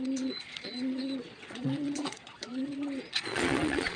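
Low cooing calls repeated in an even series, four notes a little under a second apart, each rising briefly and then holding a steady low tone, followed near the end by a short rustling burst.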